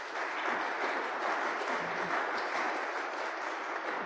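Congregation applauding, a steady even clapping at moderate level.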